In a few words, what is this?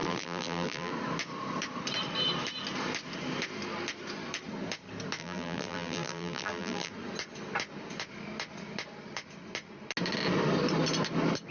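hammer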